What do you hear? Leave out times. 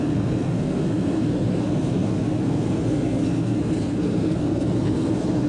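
Steady cabin drone of a Boeing 777-200 in flight, heard from a window seat beside the engine: jet engine noise and airflow, a loud, even hum that does not change.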